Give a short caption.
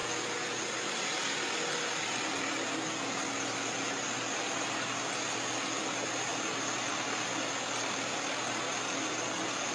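Oil press machine running with a steady mechanical hum and noise that does not change.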